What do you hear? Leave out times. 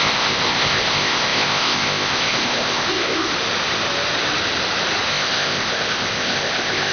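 Waterfall: water cascading over rocks, a steady rushing noise.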